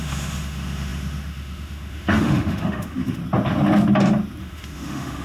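Hitachi excavator's diesel engine running steadily, with two loud bursts of metal clanking and scraping from the machine working, about two and three and a half seconds in.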